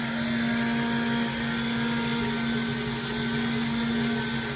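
CNC milling machine cutting an aluminium block under spraying coolant: a steady machining hum with a held tone on top, the tone dropping out near the end.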